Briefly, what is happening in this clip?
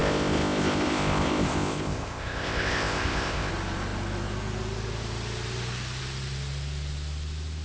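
Volvo FH 540 tractor unit's 13-litre six-cylinder diesel pulling away under load with a low loader carrying a combine harvester.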